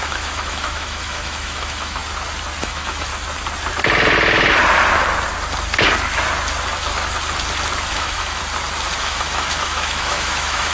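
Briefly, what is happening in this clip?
Steady rain falling, growing heavier.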